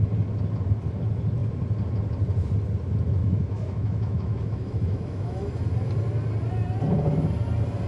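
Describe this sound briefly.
Cummins ISL9 inline-six diesel of a 2010 NABI 40-SFW transit bus heard from on board while under way: a steady, deep engine drone.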